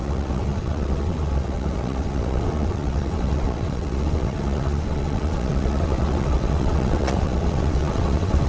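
Steady engine and road noise inside a semi-truck cab while driving on the highway, growing a little louder toward the end, with one faint click about seven seconds in.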